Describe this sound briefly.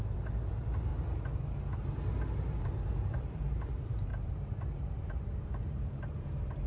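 Kenworth T680 semi truck heard from inside its cab: a steady low diesel engine and road drone while driving.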